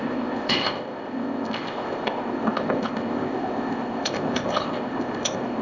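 Steel brake bracket and caliper clinking as they are handled and fitted together: one sharp clank less than a second in, then scattered lighter clicks, over a steady shop hum.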